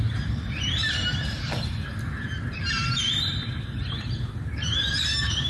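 A songbird singing short warbling phrases, repeated about every two seconds, over a steady low background rumble.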